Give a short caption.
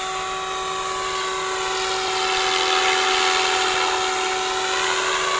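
Align T-Rex 550E electric RC helicopter in flight.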